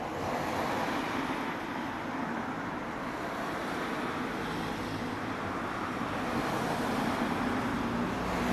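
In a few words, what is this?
road traffic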